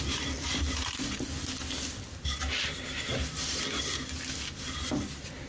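Wooden rolling pin rolling out a sheet of puff pastry on baking paper: faint, irregular rustling and crinkling of the paper, with a couple of soft knocks near the end.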